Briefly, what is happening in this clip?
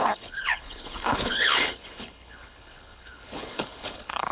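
Bird chicks in a nest calling.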